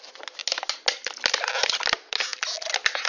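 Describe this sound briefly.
Alcohol vinegar trickling from a glass bottle into frothy soap mixture in a plastic tub: a splashing hiss with many short crackles and ticks.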